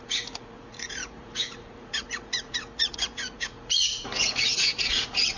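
Green-cheeked conures calling: a sharp squawk at the very start, then a string of short, quick calls, breaking into dense, overlapping squawking from about four seconds in.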